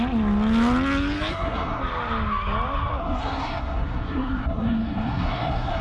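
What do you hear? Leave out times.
Turbocharged 1JZ straight-six of a Nissan 240SX (S14) drift car revving up and down as it slides sideways, its tyres screeching loudly during the nearest pass.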